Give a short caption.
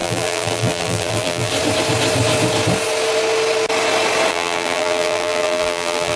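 Vacuum cleaner running with a steady whine while a hand drywall saw rasps through a drywall ceiling in uneven strokes.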